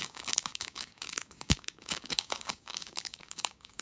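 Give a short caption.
A foil trading-card pack wrapper being torn open and crinkled.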